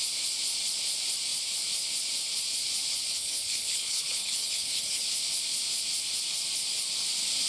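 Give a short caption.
Chorus of cicadas.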